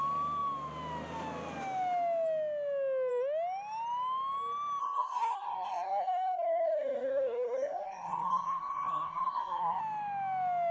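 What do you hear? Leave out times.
Fire engine siren on wail.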